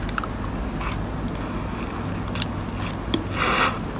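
A person eating instant yakisoba noodles with wooden chopsticks: soft chewing with a few light clicks, and a short hiss near the end.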